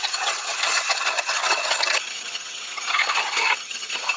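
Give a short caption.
Hand-cranked coffee grinder crushing beans.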